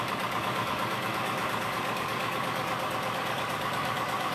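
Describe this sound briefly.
Devson DHS-series 16-ton high-speed power press running continuously, its ram stamping metal strip fed into the die: a loud, rapid, even train of punching strokes.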